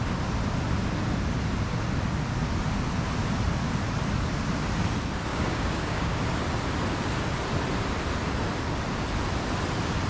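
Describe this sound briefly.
Steady, loud rush of falling water from Niagara Falls, an even noise with no breaks.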